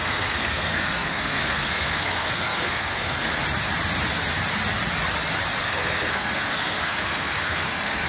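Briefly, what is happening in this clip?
Ayahiro Falls, a narrow mountain waterfall, pouring steadily into the pool at its foot.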